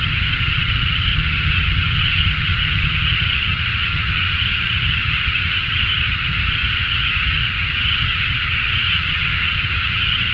關渡里, Taipei City - Frogs sound
Traffic Sound, Environmental sounds, Birdsong, Frogs
Binaural recordings
Beitou District, 關渡防潮堤, March 2014